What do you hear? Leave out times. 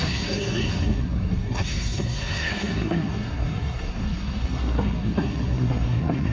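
Union Pacific freight train's tank cars rolling past close by: steel wheels rumbling on the rail with sharp clicks and clanks, and several bursts of high-pitched wheel squeal.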